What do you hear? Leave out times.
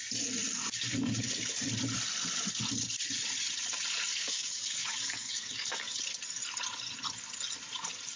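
Kitchen tap running into a stainless steel sink as vegetables are rinsed under it, a steady hiss.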